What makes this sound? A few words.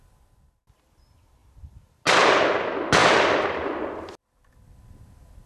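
rifle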